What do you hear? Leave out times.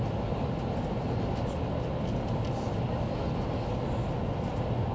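Taiwan High Speed Rail 700T train running at high speed, heard from inside the passenger car: a steady rumble and rush of wheel, track and wind noise with a constant low hum underneath.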